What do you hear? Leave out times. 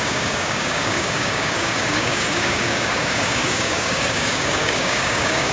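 Steady rushing hiss of many fountain jets spraying up and splashing back into the water.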